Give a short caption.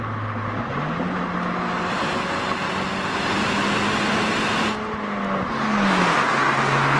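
Ford Fiesta ST's turbocharged four-cylinder under hard acceleration.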